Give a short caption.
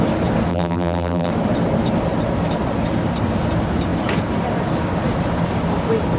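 Steady engine drone and tyre noise heard inside a tour coach cruising at motorway speed.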